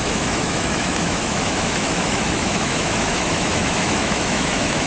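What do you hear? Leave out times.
Floodwater pouring over a dam's weir and churning through the channel below: a steady rush of water that does not let up.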